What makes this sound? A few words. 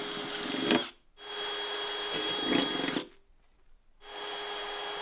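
cordless drill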